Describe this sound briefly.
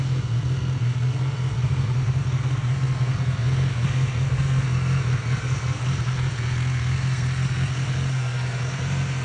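2014 BMW S 1000 R's inline-four engine idling steadily through an aftermarket Scorpion carbon-fibre slip-on exhaust.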